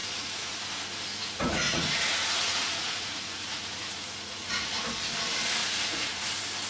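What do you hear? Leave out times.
Hot oil sizzling in a wok while a ladle scoops fried salmon pieces out.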